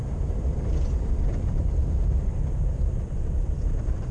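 Steady low rumble of a lorry's engine and road noise, heard from inside the cab while driving.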